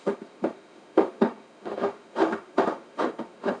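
A deck of tarot cards being shuffled by hand: a run of soft, irregular card slaps and flicks, roughly three a second.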